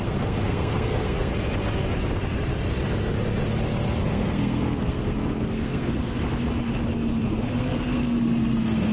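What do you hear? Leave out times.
Motorcycle engine at riding speed, heard from the rider's seat, its pitch rising and falling in long swells as the throttle is rolled on and off through curves.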